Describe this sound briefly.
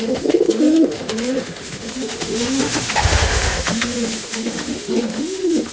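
Racing pigeons cooing, many calls overlapping.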